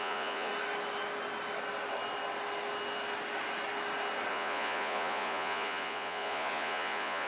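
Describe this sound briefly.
Airbus A380-841 jet engines (Rolls-Royce Trent 970) running during start-up.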